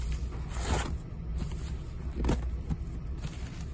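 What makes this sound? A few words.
record sleeves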